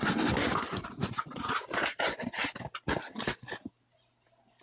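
A cardboard shipping box being torn open by hand: a quick run of rough tearing, scraping and crinkling of cardboard and tape that cuts off suddenly about four seconds in.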